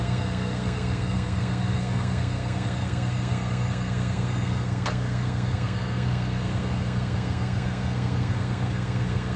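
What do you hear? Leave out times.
Corded electric hair clippers running with a steady buzz as they trim a toddler's hairline.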